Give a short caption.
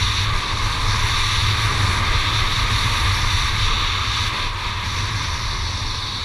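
Wind buffeting the microphone of a body-mounted action camera, with the hiss of sliding over groomed snow, during a downhill run.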